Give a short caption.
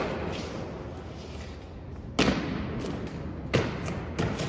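Honour guards' boots striking a stone floor in the changing of the guard.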